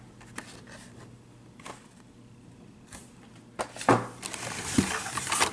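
Hot Wheels cars in cardboard-and-plastic blister packs being handled and pulled from a cardboard case. There are a few faint clicks at first, then louder rustling and knocking of the packaging for the last two seconds.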